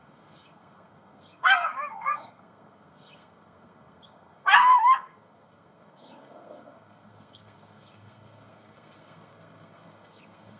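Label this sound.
dog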